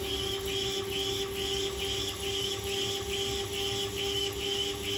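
CNC lathe turning a 4140 steel ring with a carbide insert under flooding coolant: a steady machine hum with coolant splashing, and a higher scraping sound that pulses evenly about twice a second.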